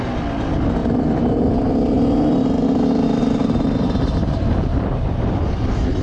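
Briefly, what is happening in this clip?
Yamaha YZ125 two-stroke single-cylinder engine being ridden hard.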